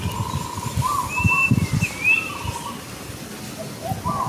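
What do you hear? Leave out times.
Background birdsong.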